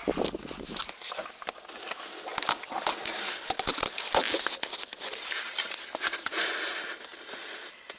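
Handling noise from a hand-held camera being pushed in among engine-bay hoses and wiring: scraping and rustling against the microphone, with many irregular sharp clicks.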